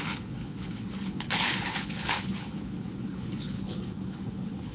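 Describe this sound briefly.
Steady low hum of room ventilation, with a few short scraping and rustling noises as a spoon and a cup are handled while eating.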